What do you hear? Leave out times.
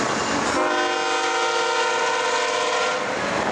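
A freight train's diesel locomotive horn sounding in several long blasts while a string of tank cars rolls past, their wheels clicking over the rail joints.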